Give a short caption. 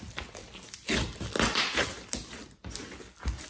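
Thick orange clay-mixed slime being kneaded, pressed and stretched by hand, giving off sticky squelches with irregular clicks and crackles in bursts.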